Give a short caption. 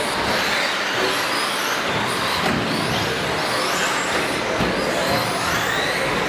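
Several 1/10-scale electric short-course RC trucks racing together, their motors whining and rising and falling in pitch with the throttle over a steady wash of running noise.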